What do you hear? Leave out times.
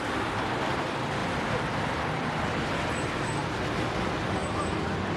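Steady road traffic of cars, taxis, vans and double-decker buses driving past on a busy city street.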